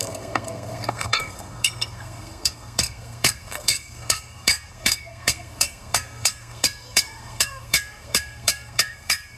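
Blacksmith's hand hammer striking a small piece of hot iron on a steel anvil while forging a nail. A few light taps come first, then steady blows begin about one and a half seconds in, about three a second, each with a short metallic ring.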